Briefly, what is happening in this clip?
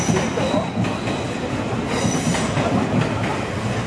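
A passenger train running past on the tracks, its steady rumble broken by several drawn-out, high wheel squeals.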